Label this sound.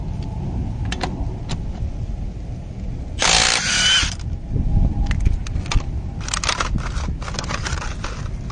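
impact wrench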